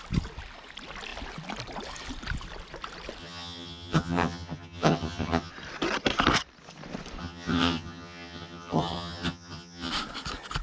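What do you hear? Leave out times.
Double-bladed kayak paddle dipping and splashing in river water, stroke after stroke, at an irregular pace, with a few knocks and scrapes against the plastic kayak.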